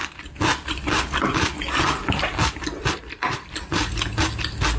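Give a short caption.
Close-miked eating sounds from a spicy tripe hot pot with glass noodles: wet chewing, slurping and small clicks of wooden chopsticks against the metal pan.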